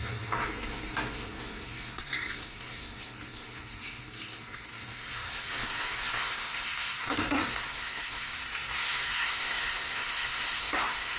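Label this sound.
frying pork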